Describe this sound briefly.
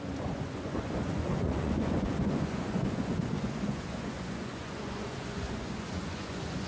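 Thunderstorm.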